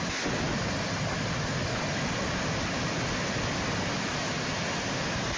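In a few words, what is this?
jet engine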